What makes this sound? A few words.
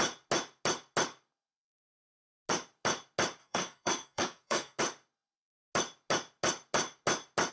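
hammer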